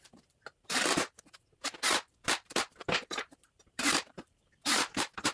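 Irregular knocks, clicks and scrapes of flat-pack cabinet panels and metal drawer-slide hardware being handled and set down on cardboard. There are about a dozen short sounds with brief gaps between them.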